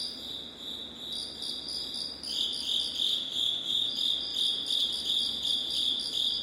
Seoul Arts Tunnel, ramp tunnel, bugs chirping in nice reflection
예술의전당 경사로 터널, 풀벌레